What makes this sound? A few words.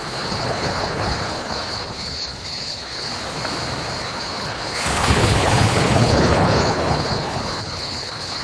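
sea waves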